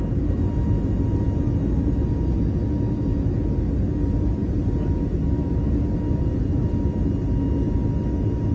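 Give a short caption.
Jet airliner cabin noise during the climb after takeoff: a steady, deep engine rush with a thin steady whine above it, heard from inside the cabin.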